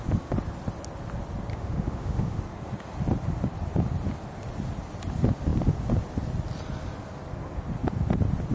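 Wind blowing across the camcorder's microphone in uneven low gusts.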